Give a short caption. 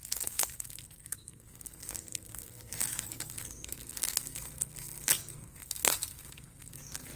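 Plastic bag and paper wrapping crinkling and tearing as they are pulled away from a tree's root ball, in irregular rustles broken by sharp crackles.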